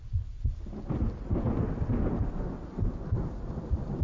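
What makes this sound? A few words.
thunderstorm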